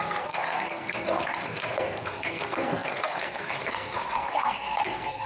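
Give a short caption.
Goat intestines being scrubbed by hand in water with rock salt and turmeric in a steel bowl: faint wet squelching and sloshing with many small irregular clicks.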